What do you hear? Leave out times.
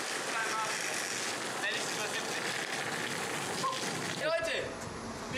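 Longboard wheels rolling fast over asphalt, a steady rushing roar.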